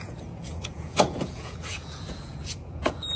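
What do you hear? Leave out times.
Fuel pump nozzle dispensing E85 into a car's filler neck: a steady low hum of fuel flowing, with a few scattered clicks and knocks.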